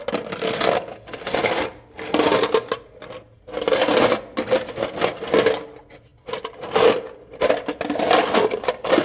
Sound effects > Objects / House appliances
rotating a metal box with metallic objects inside
Rotating a rusty, metallic tea box, with smaller metallic objects inside. Recorded with Zoom H2.